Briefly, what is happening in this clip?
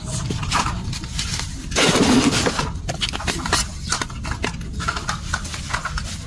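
Scattered clicks, scrapes and rustles of hands working loose potting soil and handling a plastic plant pot.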